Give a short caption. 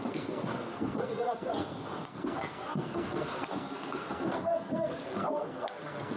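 Indistinct, overlapping voices and shouts of hockey spectators and players during play.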